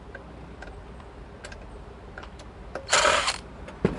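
Ryobi cordless driver running in one short burst of about half a second, about three seconds in, backing a screw out of a power supply's steel case. Two light clicks follow near the end.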